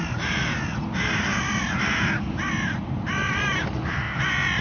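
A flock of hooded crows cawing, several birds giving a rapid run of harsh, overlapping caws as they circle overhead. These are agitated calls from birds that aren't happy, typical of crows mobbing at a decoy spread.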